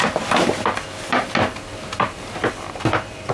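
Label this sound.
paper bag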